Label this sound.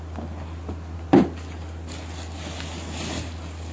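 knock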